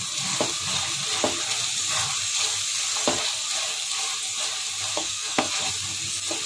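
Grated bottle-gourd halwa sizzling in ghee in a stainless steel pan as it is stirred and roasted, the last stage of cooking. The spatula scrapes and taps against the pan at irregular moments.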